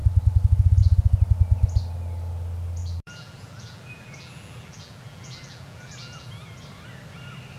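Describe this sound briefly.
Male ruffed grouse drumming.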